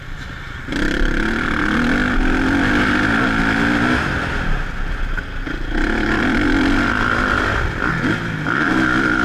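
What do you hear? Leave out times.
Honda motocross bike engine being ridden hard on a dirt track, its pitch rising and falling with the throttle, with several short cuts where the rider backs off before winding it up again.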